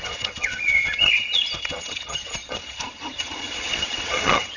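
Wolf pups making soft whimpers and a few short high squeaks over light scuffling and rustling.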